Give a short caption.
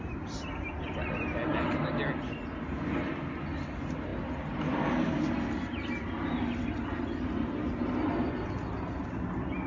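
Outdoor background: faint, indistinct voices over a low, steady rumble.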